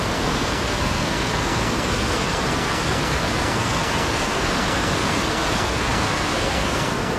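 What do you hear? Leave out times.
Fast-flowing stream in spate rushing and splashing over rocks.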